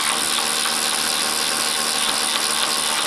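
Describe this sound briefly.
Pneumatic air ratchet running steadily with a loud hiss, driving a spoiler mounting nut on a Ford Mustang's trunk lid.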